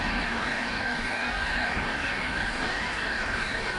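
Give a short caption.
Express passenger trains passing at high speed close by.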